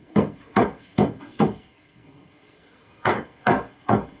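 Cleaver chopping raw meat on a thick round wooden chopping block: sharp knocks about two and a half a second, five in a row, then a pause of about a second and a half, then four more.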